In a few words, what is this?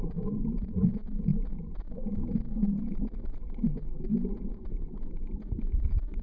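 underwater water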